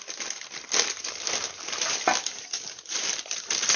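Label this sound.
plastic bag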